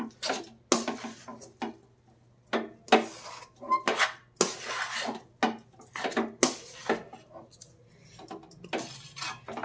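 Steel spoon scraping and clinking against a stainless steel kadhai while stirring a thick sesame, peanut and jaggery-syrup mixture, in irregular strokes with brief pauses.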